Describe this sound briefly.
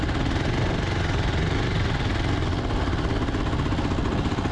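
Hero Xpulse 200 4V Pro motorcycle's single-cylinder engine running steadily as the bike rides over a field.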